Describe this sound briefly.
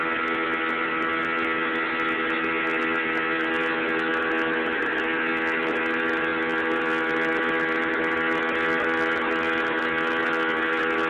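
1996 Bayliner 17-foot runabout's outboard motor running at a steady cruising speed under the rush of water off the hull and wake; the engine holds an even, unchanging note, running smoothly, which the owner calls running great.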